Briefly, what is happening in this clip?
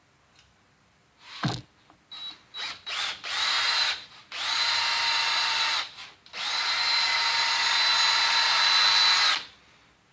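Cordless DeWalt drill drilling into a steel steak-knife blade held in a vise: a few short trigger blips.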